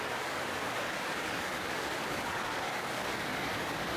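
A steady, loud rushing noise with no distinct knocks, voices or tones in it.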